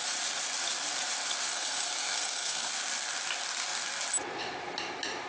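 Fried rice sizzling in a nonstick wok while it is stirred with chopsticks. About three-quarters through the sizzle cuts off suddenly, leaving the chopsticks clicking against the pan about three times a second.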